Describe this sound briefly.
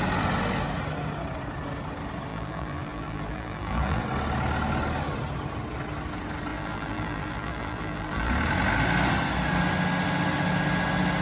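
1999 Case 4WD tractor's diesel engine running, while its front loader arms are raised and lowered.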